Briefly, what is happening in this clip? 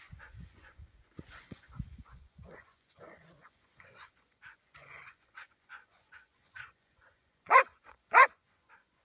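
Dogs playing in deep snow, one barking in sharp single barks.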